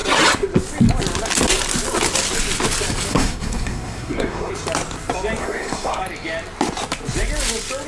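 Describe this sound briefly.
Cardboard trading-card boxes being handled and set down on a table: a handful of sharp taps and knocks among light rustling.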